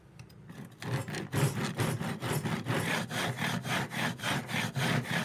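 Hand saw cutting through a plywood board in quick back-and-forth strokes, about three a second, starting about half a second in.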